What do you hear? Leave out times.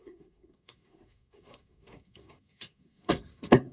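Parts of a brass stirrup pump being handled and fitted together: scattered sharp metallic clinks and knocks with quieter rubbing and sliding between them.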